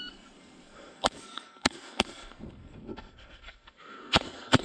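A shot timer's start beep, then a Glock 44 .22 LR pistol firing five shots: three about a second in and two near the end. A steel target rings briefly after the second shot.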